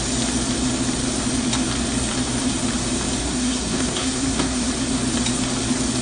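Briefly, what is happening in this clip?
Shrimp and mushrooms sizzling in a skillet of pan juices: a steady frying hiss with faint crackles, over a steady low hum.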